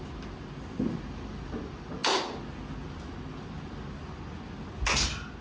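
Two loud, sharp smacks of hands on bare skin from sumo wrestlers going through the pre-bout ritual, the first about two seconds in and the second, heavier one near the end, with a softer thump about half a second in.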